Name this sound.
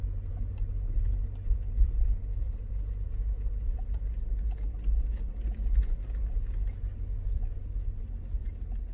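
car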